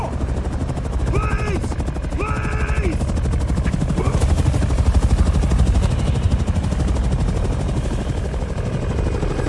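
Large transport helicopter's rotor beating fast and heavy close by as it lifts off and climbs away, a little louder in the middle.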